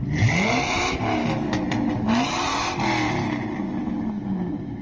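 Ford F-250's 6.8-litre V10 revved twice through a Flowmaster 40 series muffler (single 3-inch in, dual 2.5-inch out, dual tailpipes). Each rev rises and falls in pitch, and the engine settles back to idle near the end.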